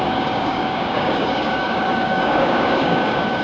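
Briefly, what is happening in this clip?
Kobe City Subway 3000 series train running, heard from on board.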